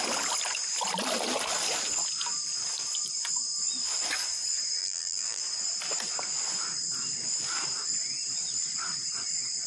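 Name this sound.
kayak paddle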